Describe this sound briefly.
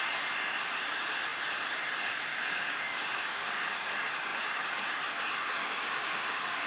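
Electric heat gun blowing a steady stream of hot air, held over a freshly coated metal plate to cure liquid powder coat.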